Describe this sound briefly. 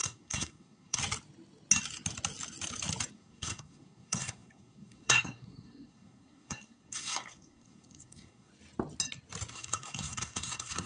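Small wire whisk beating a thin liquid batter in a white bowl, its tines clicking and rattling fast against the bowl's sides.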